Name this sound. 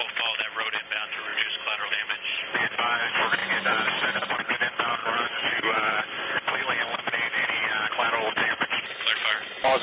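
helicopter cannon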